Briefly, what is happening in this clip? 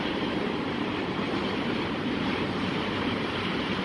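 CSX mixed freight train rolling past: a steady rumble of freight cars' wheels on the rails.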